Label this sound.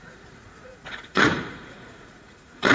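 fireworks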